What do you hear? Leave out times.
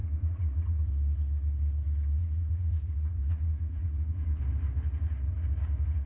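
A short-track stock car's engine running at a steady pitch, a loud, low drone picked up by a camera mounted on the car.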